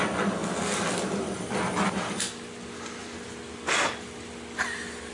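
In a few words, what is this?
kitchen torch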